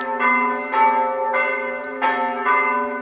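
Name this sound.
church bell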